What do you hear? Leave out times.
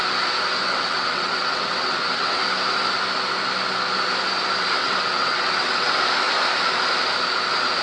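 Cessna T210 in flight, heard as a steady rush of airflow over the camera microphone, with the engine's even drone underneath.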